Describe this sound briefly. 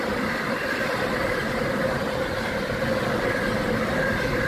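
A train rolling past on the rails.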